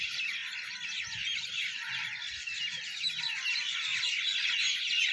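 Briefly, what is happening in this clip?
A dense chorus of many small birds chirping and chattering at once, steady and unbroken.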